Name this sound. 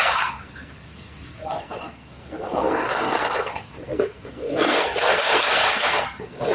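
paintbrush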